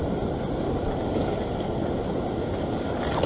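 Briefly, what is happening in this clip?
Steady rush of wind on the microphone mixed with surf washing over a sandstone rock shelf.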